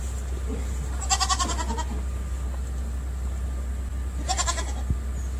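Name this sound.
goat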